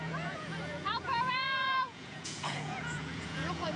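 Several players calling and shouting at once during a Ki-o-Rahi game, no clear words, with one long high-pitched shout about a second in.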